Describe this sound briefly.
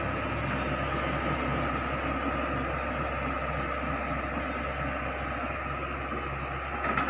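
Hitachi Zaxis 110 excavator's diesel engine running steadily while the machine stands still.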